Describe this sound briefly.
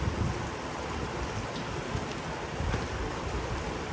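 Steady rain falling on grass and creek water, with a few scattered short ticks of drops close by.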